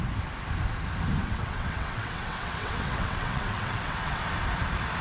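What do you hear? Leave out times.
John Deere articulated four-wheel-drive tractor's diesel engine working steadily under load, pulling a strip-till toolbar through corn stubble, growing slowly louder as it nears.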